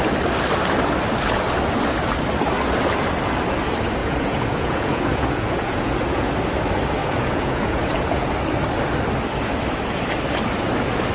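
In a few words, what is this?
stream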